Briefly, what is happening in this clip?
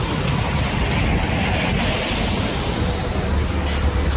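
Street traffic.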